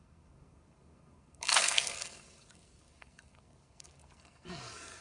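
Water splashing in shallow river water as a smallmouth bass is let go and kicks free from the hand: one loud splash about one and a half seconds in, then a second, softer splash near the end.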